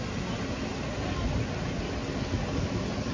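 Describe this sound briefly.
Waterfall pouring over a rock ledge into a pool.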